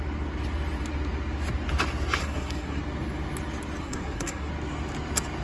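A few faint, scattered clicks of small metal knife parts being handled and fitted by hand, over a steady low hum.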